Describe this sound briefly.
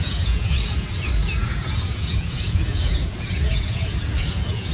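Outdoor ambience of small birds chirping, many short, high chirps scattered throughout, over a steady low rumble.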